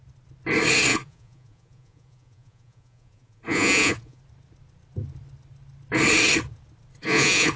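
Barn owlets hissing four times, each a harsh, breathy hiss of about half a second, the wheezy 'snoring' begging call of barn owl nestlings. A faint short knock comes between the third and the second-last hiss.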